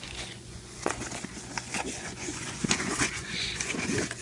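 Items being handled and slid into a handbag: irregular rustles, light knocks and clicks.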